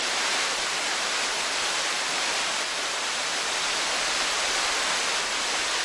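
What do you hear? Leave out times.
Apa Spânzurată waterfall rushing: a loud, steady hiss of falling water with no other sound over it.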